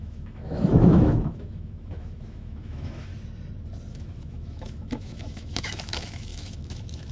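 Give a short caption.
Cardboard Panini Immaculate Football hobby boxes handled and opened by gloved hands.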